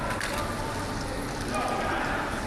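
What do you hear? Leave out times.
Pedestrian-street ambience: footsteps on stone paving over a steady low city rumble.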